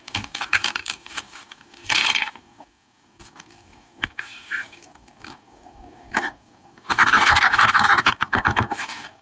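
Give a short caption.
Small plastic toy cookware handled by hand: scattered clicks, taps and scrapes as a plastic spatula works in a toy pan and pot and pieces are set down.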